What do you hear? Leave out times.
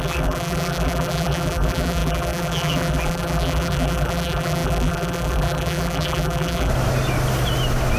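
Outdoor background: a steady low hum with many scattered brief high-pitched chirps from small birds.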